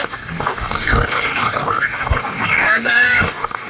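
People's voices talking inside a moving fire engine's cab, with a loud raised voice about three seconds in.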